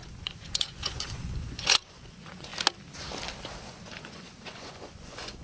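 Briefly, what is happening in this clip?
Short sharp clicks and knocks from a bolt-action rifle and shooting gear being handled.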